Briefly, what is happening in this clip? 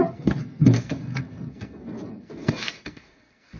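Debris knocking and clattering after a car crash: scattered irregular knocks and thuds.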